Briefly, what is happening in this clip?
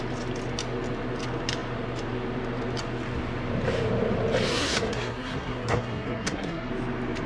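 Small clicks and taps of a steel tape measure and marker being handled against a wooden post, over a steady background hum.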